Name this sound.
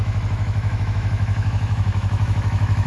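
motorcycle engine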